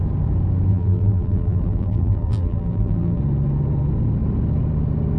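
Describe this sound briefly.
Detroit Diesel 12.7 engine of a Freightliner Classic XL truck running under way, heard from inside the cab as a steady low drone whose pitch shifts as it pulls.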